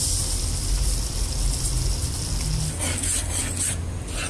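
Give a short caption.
Tomato sauce sizzling in a frying pan with a steady hiss.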